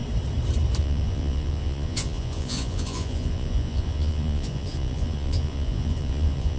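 Steady low machinery rumble, with light clicks of small parts being handled and fitted onto a rod assembly, a quick cluster of them about two and a half seconds in.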